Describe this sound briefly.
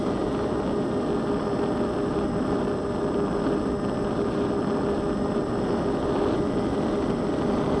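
Twin electric motors and propellers of a scratch-built Twinsurfer RC plane running at steady throttle in flight, heard from the onboard camera as a steady whine over rushing air noise.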